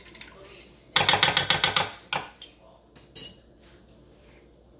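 A utensil stirring melted butter and dry rosemary in a bowl, with a quick burst of rapid clinking against the bowl about a second in, then a couple of single clinks, the last one ringing briefly.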